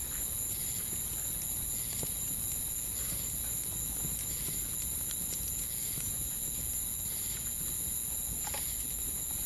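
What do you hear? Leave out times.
Night ambience of insects singing.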